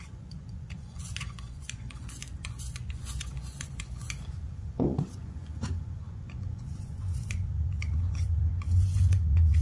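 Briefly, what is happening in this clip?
Soldering a copper-foiled stained glass edge: light crackling ticks of flux and solder under the soldering iron tip.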